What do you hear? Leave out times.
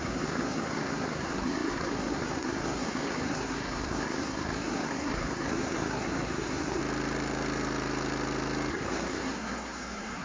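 Wood-Mizer LT15 Wide portable bandsaw sawmill running under load, its band blade cutting lengthwise through a 28-inch cottonwood log.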